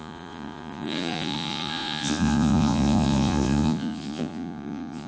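Dräger Fabius GS anesthesia machine running its automated leak test, a mechanical whirring from inside the machine. It starts about half a second in, grows louder about one and a half seconds in, and stops about three and a half seconds in.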